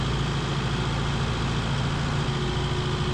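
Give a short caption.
Heavy work-vehicle engine running at a steady speed.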